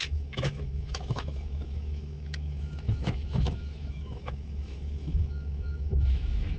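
Scattered clicks and light knocks of makeup being handled: an eyeshadow palette and brush picked up and set to use. A steady low hum runs underneath.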